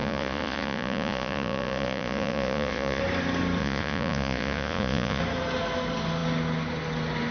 Alexandria, Al Attarine, Sound of a Tank
The sound was recorded at the end of the first curfew in Alex. Military tanks were taking position on the streets due to the absence of police.